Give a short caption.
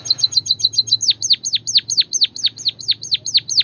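Songbird chirping.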